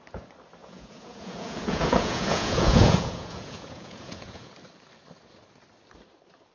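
A gust of wind through dry, hanging banana leaves, a rustling that swells over a couple of seconds and then dies away.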